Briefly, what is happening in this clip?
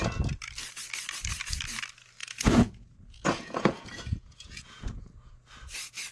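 Aerosol spray-paint can spraying in several short hisses, with clicks, knocks and scrapes of cans and canvas being handled in between.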